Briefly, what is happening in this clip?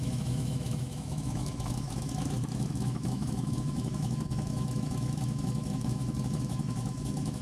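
Pontiac Firebird V8 idling steadily.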